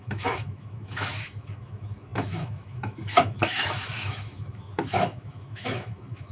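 Wooden spatula scraping and tossing rice vermicelli around a nonstick wok: a run of irregular scrapes, the loudest about halfway through, over a low steady hum.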